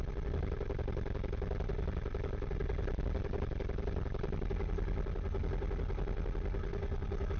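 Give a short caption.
Cagiva River 600's big single-cylinder engine running steadily on the move, picked up by a microphone tucked in a fleece glove inside a side pannier. It sounds muffled yet heavily distorted, because the recording level is clipping.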